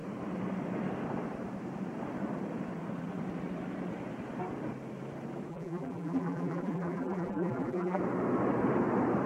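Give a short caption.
Motor vehicle noise, swelling and fading several times as if vehicles are passing.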